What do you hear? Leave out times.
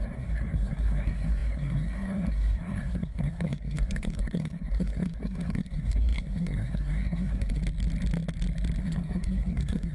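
Steady wind rumble on a bike-mounted action camera's microphone during a mountain-bike descent of a dry dirt trail, with the tyres running over the dirt and frequent small knocks from the bumps.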